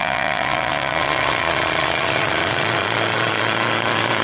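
Hilti brushless impact driver on speed 3, hammering continuously as it drives a long screw into a wooden post: a steady, even rattle under load.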